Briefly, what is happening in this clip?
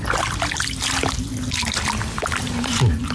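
Hands scooping and splashing in shallow muddy water, with drips and scattered small clicks.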